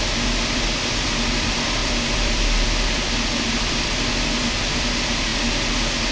münzstr., exhaust
23.12.2008 00:15, dreary backyard, exhaust noise at night
Berlin, Germany, 23 December 2008